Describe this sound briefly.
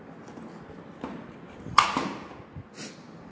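Scattered sharp clicks and knocks of motor parts being handled and fitted together: a plastic end cap with a ball bearing and a magnet rotor's steel shaft. About eight of them.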